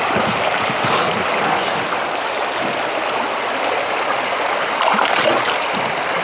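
River water rushing steadily over a rocky riffle. About five seconds in there is a brief burst of splashing, a small hooked panfish thrashing at the surface as it is reeled in.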